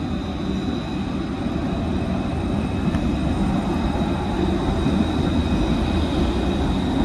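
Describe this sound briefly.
Alstom Citadis 302 tram running on street track.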